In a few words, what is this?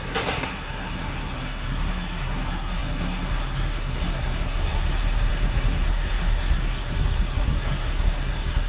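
tractor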